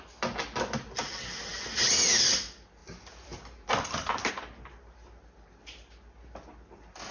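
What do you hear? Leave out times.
A quick series of metal clinks and knocks as bolts and hand tools are handled on an ATV's plastic footwell.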